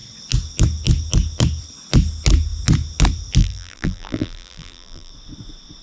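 A quick series of about a dozen sharp knocks, roughly three a second, stopping about four seconds in, over a steady chorus of crickets.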